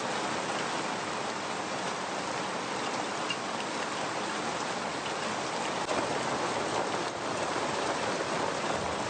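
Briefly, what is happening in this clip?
Steady monsoon rain falling on trees and surfaces, a dense, even wash of sound that holds constant throughout.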